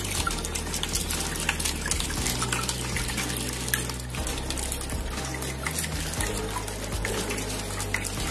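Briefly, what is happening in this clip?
Water splashing and dripping steadily in a small homemade cement tabletop waterfall fountain.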